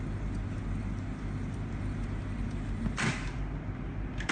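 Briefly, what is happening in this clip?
Vortexion WVB reel-to-reel tape recorder's transport controls being switched.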